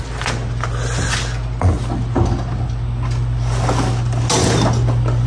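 A few knocks and clunks as things are shifted about in a pickup truck's bed and on its tailgate, the sharpest knock about four and a half seconds in, over a steady low hum.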